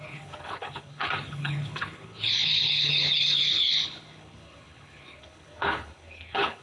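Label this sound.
bird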